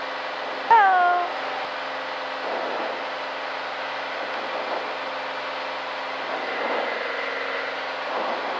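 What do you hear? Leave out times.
Columbia 350's six-cylinder Continental engine and propeller at takeoff power in the climb-out, a steady drone of even tones.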